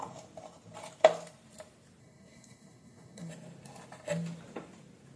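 Small clicks and taps of a screwdriver and fingers on a weighing scale's plastic housing and circuit board as the board's screws are undone, with one sharper click about half a second in.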